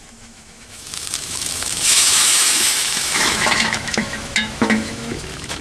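Chopped frogs sizzling in hot oil and chili paste in a wok, the hiss building and peaking about one and a half seconds in, followed by a metal spatula scraping and clinking against the plate and wok.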